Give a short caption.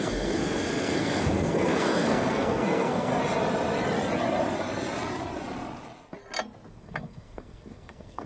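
Two handheld butane gas torches burning with a loud, steady hiss as they are aimed into a charcoal chimney starter to light the briquettes.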